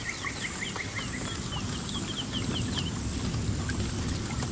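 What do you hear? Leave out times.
Forest ambience.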